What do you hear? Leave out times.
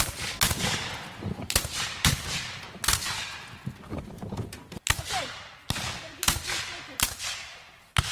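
Battle gunfire.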